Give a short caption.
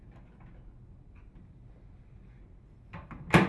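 Hand screwdriver turning a screw into the sheet-metal frame of a microwave oven's control panel.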